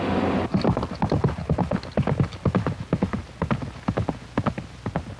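A ridden horse's hooves clip-clopping on hard, dry dirt ground, a few hoofbeats a second, starting about a second in.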